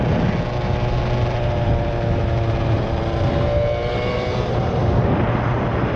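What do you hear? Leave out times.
Polini air-cooled 70 cc mini motard engine at racing speed, heard from an onboard camera on the bike.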